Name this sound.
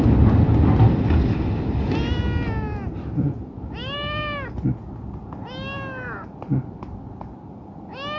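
cat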